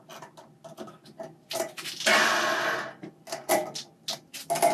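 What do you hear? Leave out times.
Steel lathe chuck jaws and chuck key being handled as a workpiece is mounted in a three-jaw chuck.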